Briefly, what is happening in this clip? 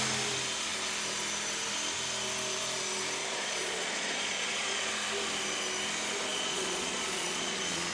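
Jigsaw cutting along the seam of a thin folded aluminum boat transom cap: a few light knocks and handling clicks.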